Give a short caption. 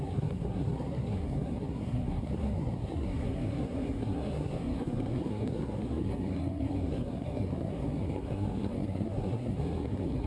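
Ducati 848 Evo's L-twin engine pulling hard under way.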